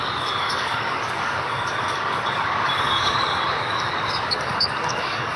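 Volleyball match in a gymnasium: steady murmur of the crowd and hall, with a few short squeaks of sneakers on the court and a dull ball thump shortly before the end.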